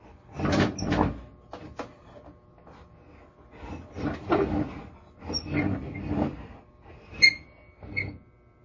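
Table saw blade-height mechanism being cranked in short bursts, a grinding rattle, as the blade is lowered to groove depth. Two sharp metallic clinks with a short ring come near the end.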